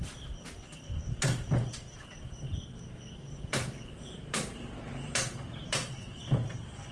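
A large knife chopping into the fibrous husk of a young green coconut: about seven sharp chops, some in quick pairs, roughly one every half to one second, over a steady background chorus of crickets.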